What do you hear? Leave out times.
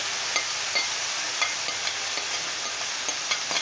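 A few spatula knocks against a quiet frying pan.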